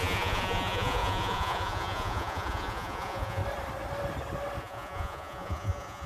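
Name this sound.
diesel engine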